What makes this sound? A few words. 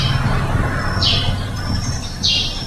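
bird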